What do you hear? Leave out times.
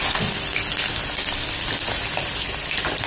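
Small whole potatoes deep-frying in hot oil in a kadhai: a steady sizzle dotted with sharp crackles and pops.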